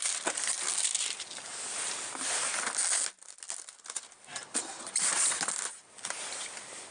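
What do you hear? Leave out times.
Clear plastic wrap crinkling and tearing as it is pulled off a styrofoam packing tray, in irregular rustling bursts with short pauses.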